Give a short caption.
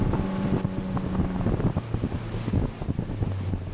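Outboard motor of a Yamaha 190 FSH centre-console boat running under way.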